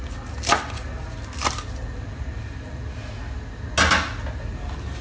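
Cleaver chopping dill and celery on a plastic cutting board: two single chops about a second apart, then a louder knock about four seconds in, over a low steady hum.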